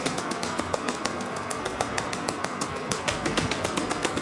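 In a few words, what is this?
laptop keyboard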